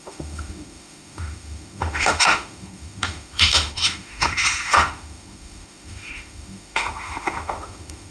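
Cardboard packaging being handled: the inserts and cable are set back into a small cardboard box, giving a few scattered sharp taps and clicks, then light rustling and sliding as the box is put together near the end.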